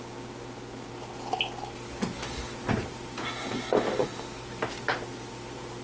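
Short wet mouth sounds after a sip from a mug: swallowing and smacking of the lips, a handful of them starting about one and a half seconds in, the loudest about four seconds in.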